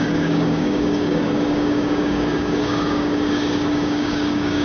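Steady mechanical hum of a running appliance or fan, with one constant pitched tone over an even whir.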